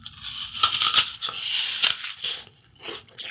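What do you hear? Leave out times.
A crisp raw apple bitten into and chewed.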